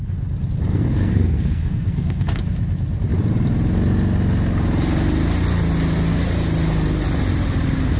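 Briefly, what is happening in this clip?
Quad (ATV) engine running under varying throttle through deep mud, its revs rising and falling.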